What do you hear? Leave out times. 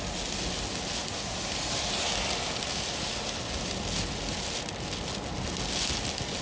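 Heavy rain and wind on a car driving on a wet road, heard from inside the cabin: a steady, loud rush with a deep rumble underneath.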